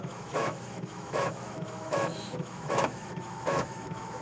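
Epson L3119 EcoTank inkjet printer printing a black-and-white copy: the print head shuttles across the page and the paper feeds on, in a regular beat of passes about every three-quarters of a second.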